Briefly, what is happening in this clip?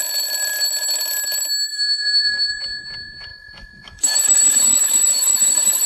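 Twin-bell mechanical alarm clock ringing loudly and steadily.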